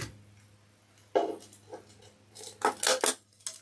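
Sharp clicks of a small handheld tool worked against the cardboard back of a wreath sign: a few faint ones about one and a half seconds in, then three quick, loud snaps near three seconds.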